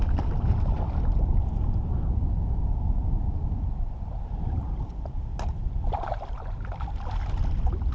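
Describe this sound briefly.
Wind buffeting the microphone over water lapping at the bank, with irregular splashes as a hooked trout thrashes at the surface while it is played and netted.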